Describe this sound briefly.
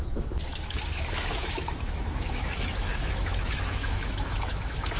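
Water pouring and trickling.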